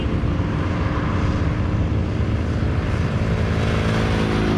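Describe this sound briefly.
A stream of motorcycles passing by one after another on a road, their engines swelling and fading with the pitch dropping as each goes past, with a car passing among them.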